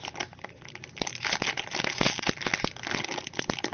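Foil wrapper of a trading-card pack crinkling as hands handle it, quiet at first and then a denser, louder crackle from about a second in.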